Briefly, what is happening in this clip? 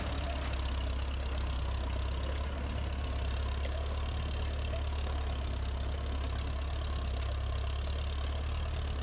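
Ford 6610 tractor's four-cylinder diesel engine running.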